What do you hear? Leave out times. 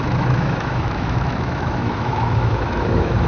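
Street traffic: engines of cars and trucks running and passing in a steady low rumble, with several vehicles swelling up and fading away.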